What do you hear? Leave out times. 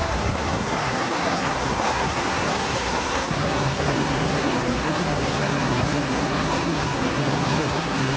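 Steady rushing noise of fast-flowing floodwater, without any distinct events.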